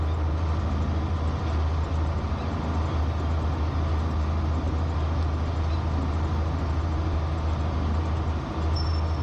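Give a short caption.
John Deere 4440 tractor's turbocharged six-cylinder diesel engine running at a steady speed under load, pulling a planter; a constant low drone with no change in pace.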